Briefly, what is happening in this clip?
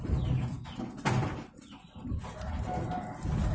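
Ringneck doves (puter) in an aviary cooing in low, repeated swells, with short high chirps from other birds.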